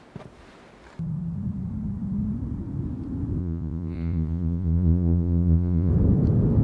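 Wind buffeting the microphone: a low, even rumble that starts suddenly about a second in and slowly grows louder.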